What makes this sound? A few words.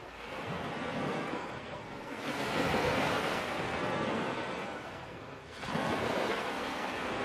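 waves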